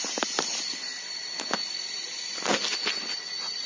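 Footsteps on dry leaf litter and sticks on a forest floor: a handful of separate crackles and snaps, over a steady high-pitched tone.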